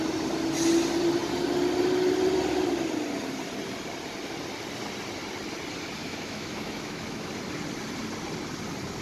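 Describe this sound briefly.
Traffic wading through a flooded street in rain: vehicle engines and a steady wash of water noise.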